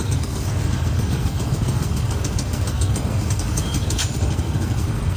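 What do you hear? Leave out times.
Motorbike and car engines running in steady street traffic, with a run of quick, sharp knocks from a cleaver chopping roasted meat on a chopping block.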